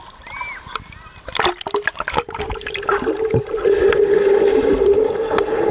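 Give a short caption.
Underwater recording aboard the LCTR-1 diving robot: a steady motor hum that swells and fades, with water gurgling around it and a few short bursts of rushing noise.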